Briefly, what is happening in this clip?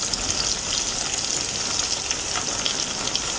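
Bone-in chicken and chopped onions frying on high heat in a non-stick pan: a steady sizzle, broken a few times by short taps and scrapes of a spatula against the pan.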